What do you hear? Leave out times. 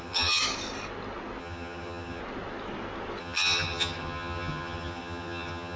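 Cutlery clinking against plates and bowls during a meal.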